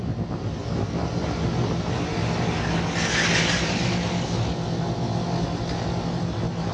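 Motorcycle engine running steadily while riding, with wind and road noise on the microphone. A louder rush of hiss comes about three seconds in.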